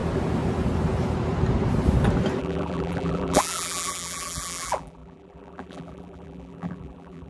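Pneumatic air ratchet spinning a fitting off an old oil filter housing: about three seconds in it runs with a steady high whine and air hiss for about a second and a half, then stops abruptly. Before it, a steady background hiss.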